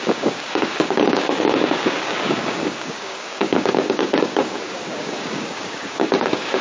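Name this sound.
fireworks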